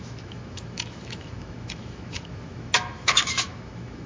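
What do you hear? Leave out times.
Scattered soft clicks and taps of a serving spoon and plastic lunch containers being handled.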